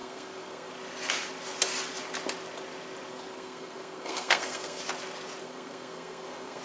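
Disposable aluminum foil pan crinkling and creaking as it is tilted and handled, in a few short crackles over a steady low hum.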